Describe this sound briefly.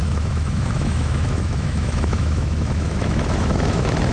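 Single-seat turbine-powered experimental helicopter of Eagle R&D design in steady flight, heard from inside the cockpit: a constant low rotor beat with a thin steady whine above it.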